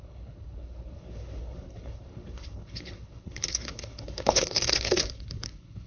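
Plastic packaging rustling as items are handled by hand, in a crackly burst of about two seconds a little past halfway through.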